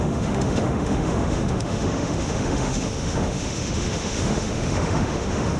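Wind buffeting the action camera's microphone as a skier glides downhill, with a steady hiss of skis sliding over snow.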